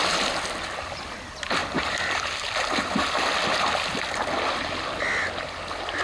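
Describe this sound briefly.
Water splashing and sloshing as water buffalo bathe in an irrigation canal.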